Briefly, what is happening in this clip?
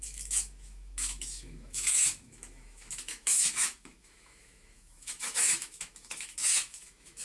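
Plastic protective film crinkling and rustling in irregular bursts as it is peeled and pulled off a TV screen protector.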